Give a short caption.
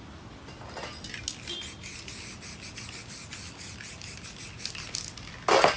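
Aerosol spray-paint can sprayed in a run of short, quick puffs.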